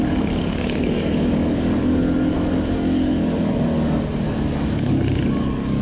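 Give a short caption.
Quad bike (ATV) engine heard from the rider's seat, running continuously under way.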